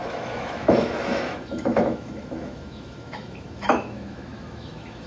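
Kitchenware being handled on a countertop: a tea strainer and a small teapot clinking and knocking, with sharper knocks about one, two and four seconds in.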